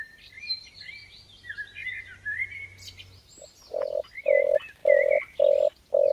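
Birds chirping and twittering for about four seconds, then a caged zebra dove cooing: about five evenly spaced, identical low notes, roughly two a second, louder than the chirping.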